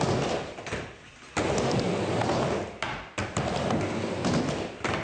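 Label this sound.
skateboard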